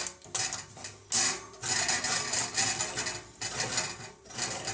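Handheld crank can opener biting into a steel soup can's lid with a sharp click about a second in, then grating as the crank is turned in several strokes to cut around the rim.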